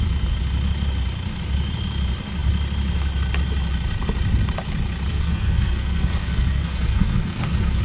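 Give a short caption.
Four-wheel-drive vehicle's engine running steadily at low revs.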